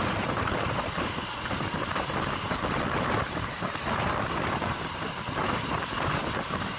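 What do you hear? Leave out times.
Passenger coach driving at speed on a highway, heard from inside.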